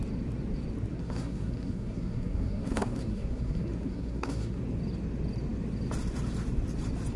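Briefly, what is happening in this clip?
A river running steadily.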